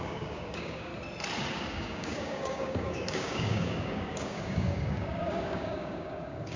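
Badminton rally in a sports hall: a string of sharp racket strikes on the shuttlecock and thuds of footwork, spaced irregularly, with the hall's echo.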